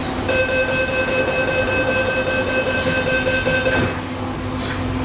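Door-closing warning tone inside an MTR IKK-Train (SP1900) carriage as the saloon doors shut: one steady high tone starting about half a second in and stopping about three and a half seconds in, over the train's steady low hum.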